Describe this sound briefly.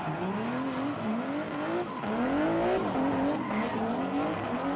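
Two drift cars, a Toyota GT86 and a BMW E46 3 Series, sliding in tandem: their engines rev hard and bounce up and down over and over, over the squeal and hiss of tyres skidding sideways.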